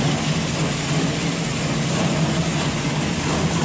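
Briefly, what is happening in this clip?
Bano Premac 22-70 Hydro single-shaft shredder running while it shreds copper transformer coils: a loud, steady machine drone with a low hum.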